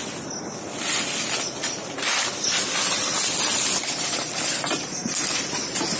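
Footsteps crunching and rustling through dry fallen leaf litter, a run of short, irregular crackles.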